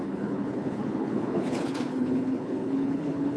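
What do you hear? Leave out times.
Mercedes-Benz O405 bus's OM447H six-cylinder diesel pulling away through its ZF 4HP500 automatic gearbox.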